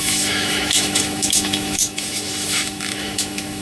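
A few light clicks and taps as an old metal-bodied electric drill is handled and turned over in the hands, the sharpest about two seconds in, over a faint steady hum.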